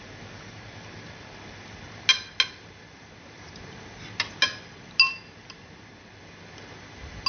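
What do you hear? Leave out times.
Chopsticks and a spoon clinking against ceramic bowls and the hotpot during a meal: scattered sharp clinks that ring briefly.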